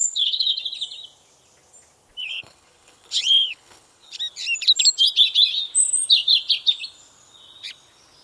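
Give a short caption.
Songbirds singing in a mixed chorus of chirps, short whistled phrases and trills.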